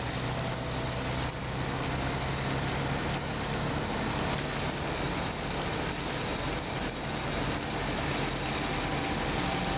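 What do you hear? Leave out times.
Air-cooled flat-four engine of a 1943 Volkswagen Schwimmwagen Typ 166 running steadily while the amphibian is under way on the water, with a steady rushing noise over it.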